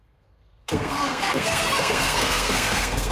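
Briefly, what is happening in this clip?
Antique tractor engine, primed with petrol, being started: it runs briefly and dies away, fires in two short bursts.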